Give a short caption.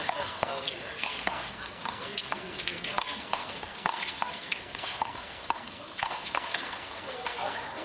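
One-wall handball rally: irregular sharp smacks of the small rubber ball struck by gloved hands and hitting the concrete wall, with players' voices calling out.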